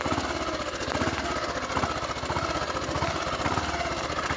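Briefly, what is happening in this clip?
Royal Enfield single-cylinder motorcycle engine running under way, with wind noise on the microphone.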